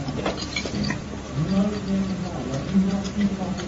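A person quietly chewing a mouthful of fettuccine, with small mouth clicks and a few soft closed-mouth 'mm' hums in the second half.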